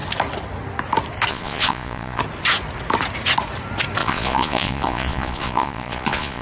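Handball rally: a small rubber ball smacked by hand and cracking off the concrete wall and court, sharp hits every half second or so, with players' shoes scuffing on the concrete.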